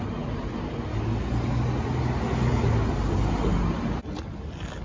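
Street traffic noise with a heavy low rumble, loudest in the middle, that cuts off abruptly about four seconds in, leaving quieter background with a few faint clicks.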